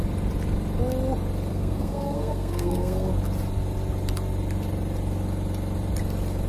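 A small engine running steadily aboard a fishing boat: an even, low drone with no change in speed.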